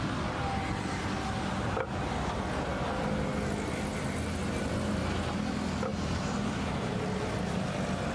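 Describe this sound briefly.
Steady roadside traffic noise, a continuous rumble of passing vehicles, with a few sharp clicks.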